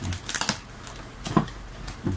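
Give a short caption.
Irregular rustling, crinkling and light knocks as a taped-up plastic motorcycle taillight, with a paper card and clear plastic sheet pressed over it, is handled and shifted on a wooden table.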